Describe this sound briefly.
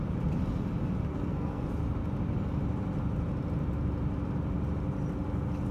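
KiHa 75 diesel railcar running at speed, heard from inside the passenger cabin: a steady low rumble of engine and wheels with a constant hum.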